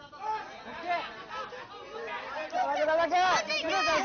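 Speech only: voices talking, getting louder and higher-pitched in the last second or so, with a repeated call near the end.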